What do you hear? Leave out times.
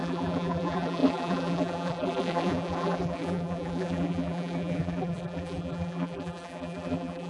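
London Underground S Stock train pulling out of the platform, its traction motors whining up in pitch as it accelerates over the rumble of wheels on rails.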